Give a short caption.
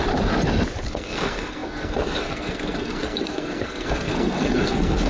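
Cube Two15 downhill mountain bike ridden fast down a dry, dusty dirt track: tyres rolling over loose dirt and the bike clattering over bumps and roots in quick knocks.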